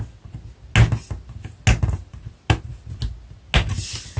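Fingernails clicking sharply against a hard clear plastic display box about once a second as it is pried at. Near the end comes a short scratchy rasp as the tape sealing its side is picked at.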